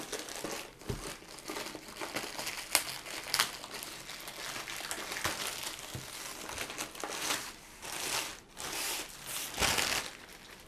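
Thin plastic bag crinkling and rustling as it is handled, opened and slid off a rolled canvas, with sharp crackles now and then and a few louder rustles in the second half.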